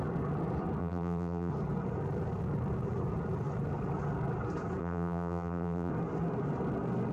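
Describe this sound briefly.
Coastguard search-and-rescue helicopter hovering overhead during a winch rescue, its engines and rotor giving a loud, steady drone that does not change.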